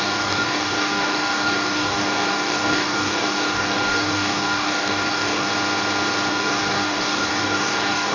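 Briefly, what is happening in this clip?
Bacharach diesel injection pump test stand running a VE rotary injection pump, a steady mechanical hum with a whine.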